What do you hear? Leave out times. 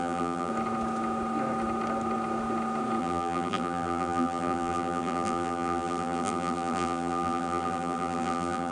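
A steady mechanical hum holding several pitches.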